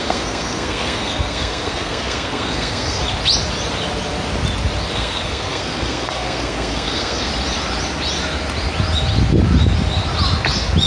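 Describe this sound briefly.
Small birds chirping here and there over a steady outdoor background hiss.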